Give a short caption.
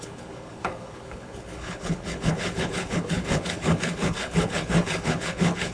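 Handsaw cutting a shallow groove across a willow stick in quick back-and-forth strokes.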